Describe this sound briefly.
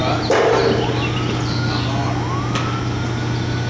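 A metal baseball bat hitting pitched balls.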